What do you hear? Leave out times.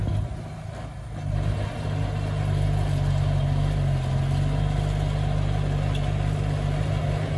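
Diesel engines of a crawler bulldozer and a dump truck running, the engine note shifting in pitch as the machines work and easing off briefly a few times.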